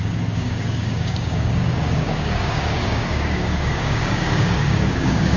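Welding torch at work on a steel exhaust pipe, a steady low buzzing hum with a hiss over it.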